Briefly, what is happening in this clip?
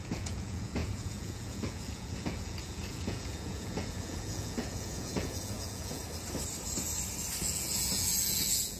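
Steam locomotive and a rake of goods vans passing below.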